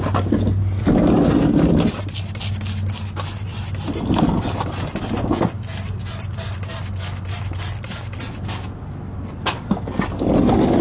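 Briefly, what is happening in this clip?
Hand trigger spray bottle squirting repeatedly, many quick squeezes in two long runs, each a short hiss of spray.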